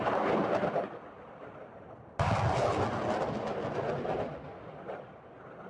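Two rockets fired from a multiple launch rocket system, about three seconds apart. Each starts with a sudden blast and carries on as a loud rushing of the rocket motor that fades over a second or two.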